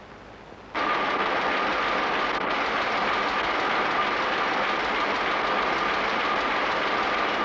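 Newspaper printing press running, a steady machine noise with a constant whine that starts abruptly about half a second in.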